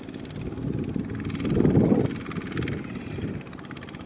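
Single-cylinder diesel engine of a Kubota two-wheel tractor working hard as it hauls a trailer loaded with rice sacks up a slope. It swells loudest about two seconds in.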